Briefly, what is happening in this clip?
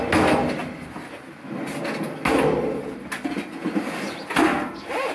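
A few sharp, irregular knocks and clicks, like handling noise or fittings being bumped, with rustling between.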